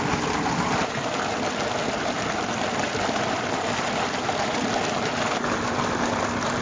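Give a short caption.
Heavy stream of water gushing from an irrigation tube-well pipe and splashing into a brick tank, over a steady mechanical hum.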